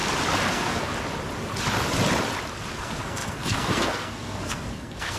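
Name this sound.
ocean waves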